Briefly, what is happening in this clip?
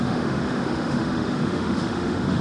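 Gwangju Metro Line 1 train running steadily just after leaving a station, heard from inside the passenger car: an even running noise of wheels on rail with a constant low hum.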